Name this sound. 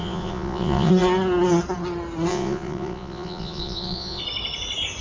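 insect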